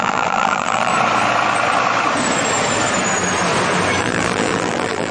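Diesel engine of a Ford lorry hauling a loaded shipping container, running steadily as the truck drives slowly past, growing a little fainter near the end.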